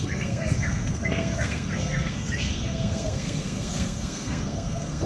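Birds calling, with repeated short chirps and a repeated short whistled note, over a steady low rumble.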